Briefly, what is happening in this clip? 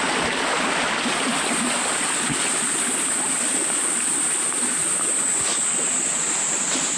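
Stream water running in a steady rush, under a continuous high-pitched drone of grass insects.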